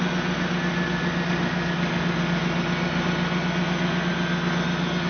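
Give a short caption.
Wood-Mizer LT35 portable band sawmill's engine running steadily at an even idle.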